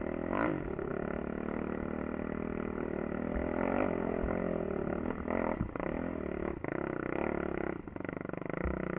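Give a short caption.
Yamaha YFZ 450 quad's single-cylinder four-stroke engine running under load on a dirt trail, its pitch rising and falling gently with the throttle.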